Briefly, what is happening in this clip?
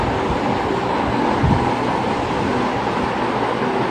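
Steady rushing background noise.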